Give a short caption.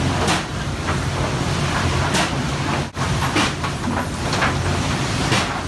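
Sawmill machinery running: chain conveyors and boards clattering and knocking over a steady machine hum. The mix of the din changes abruptly several times.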